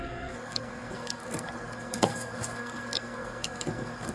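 Scattered light clicks and taps of hands and tools working on the barn fan's motor while its capacitor is being removed, over a faint steady hum.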